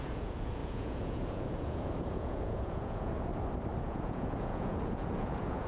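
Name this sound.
car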